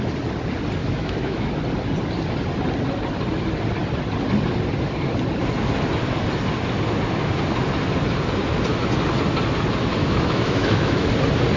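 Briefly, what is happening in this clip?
Steady low rumbling noise of a large airport concourse with escalators running, with no distinct events.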